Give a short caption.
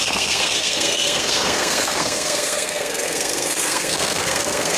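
Go-kart motor running hard while lapping, its pitch rising and falling as the kart speeds up on the straights and slows for the corners, with brief tyre squeals through the turns.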